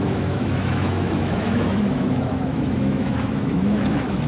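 Several stand-up jet skis' engines running at speed, their notes rising and falling as the riders carve turns, over the hiss of spray and water.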